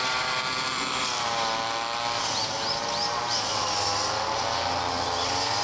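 A motor running steadily, its pitch slowly wavering up and down, with a few short high chirps about two and a half seconds in.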